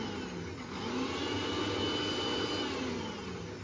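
Electric mixer grinder with a steel jar running, its motor whine gliding in pitch as it grinds and then winding down near the end.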